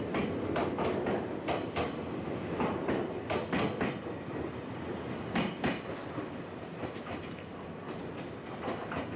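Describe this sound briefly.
Nankai 50000 series rapi:t electric train pulling out and accelerating.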